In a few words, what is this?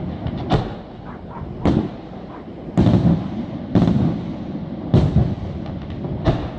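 fireworks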